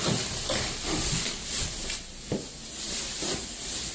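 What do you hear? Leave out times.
Plastic wrap crinkling and rustling around a gaming chair's backrest as it is handled and lifted out of a cardboard box.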